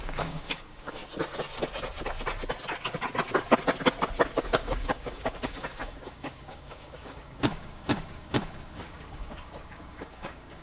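Footsteps on gravel and pavement, quick and crunching at first, with a few sharper single steps later on; the sound cuts off abruptly near the end.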